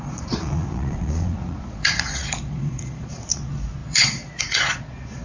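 Metal spoon clinking lightly against a small glass bowl as food colouring is spooned over biryani rice: a few sharp clinks, one about halfway and three in quick succession near the end, over a faint low hum.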